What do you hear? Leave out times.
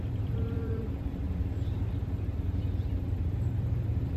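Car engine idling with a steady low hum, heard from inside the cabin; a few faint, brief voice fragments come and go over it.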